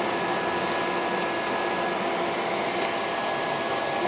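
Stepper motor driven by an old MaxNC closed-loop quadrature control board, energised and being run: a steady electrical buzz with a high whine that switches on and off a few times, in stretches of about a second and a half. The driver does not micro-step.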